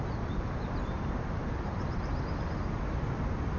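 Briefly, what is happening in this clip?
Wind buffeting the microphone as a steady low rumble outdoors.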